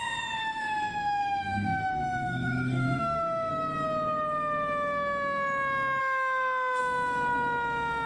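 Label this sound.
fire engine siren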